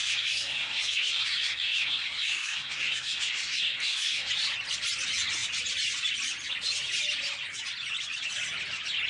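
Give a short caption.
A flock of budgerigars chattering steadily, a dense high twittering with many small clicks and no breaks.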